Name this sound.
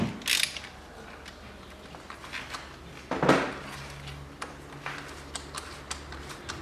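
ratchet wrench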